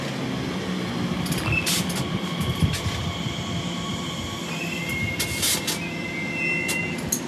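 Train running on the line: a steady rumble of wheels on rails with a few sharp clicks, and a thin high squeal from about five to seven seconds in.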